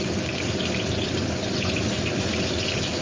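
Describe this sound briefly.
Eggplant slices topped with minced fish shallow-frying in oil in a pan, sizzling steadily with fine crackles.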